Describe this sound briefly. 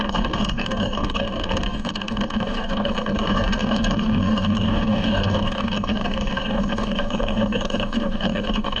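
7¼ inch gauge miniature locomotive running steadily along the track, with wheels rumbling on the rails.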